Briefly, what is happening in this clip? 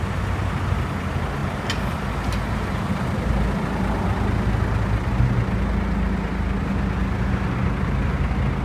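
Truck engine running steadily to power the hydraulics of a truck-mounted knuckle-boom crane as its boom is raised and extended.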